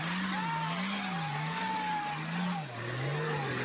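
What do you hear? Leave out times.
Nissan Patrol 4x4 engines working at high revs on a steep, rocky off-road climb. The revs surge up and down rapidly and continuously as the tyres scrabble for grip over loose dirt and rock. Spectators' voices are faintly heard.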